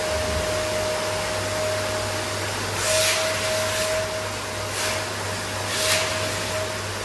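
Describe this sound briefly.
Vacuum cleaner with a hose attachment running steadily, with a constant whine over the motor's hum.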